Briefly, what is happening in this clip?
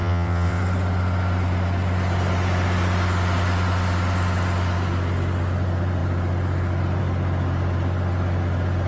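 Tractor engine running steadily, a constant low drone that holds the same pitch throughout.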